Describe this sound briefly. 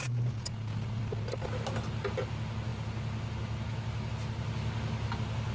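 A bowl gouge cuts the inside of a spinning shoestring acacia bowl on a wood lathe, making repeated scraping strokes over a steady low hum.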